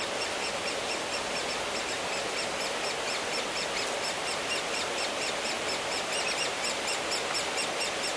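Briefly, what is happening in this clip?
Great spotted woodpecker nestlings begging from inside the nest hole as the adult feeds them.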